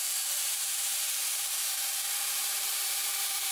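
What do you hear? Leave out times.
2x72 belt grinder driven by a 3 hp three-phase motor running steadily at high belt speed, about 7,000 surface feet per minute: an even, loud rushing hiss of the abrasive belt over its wheels.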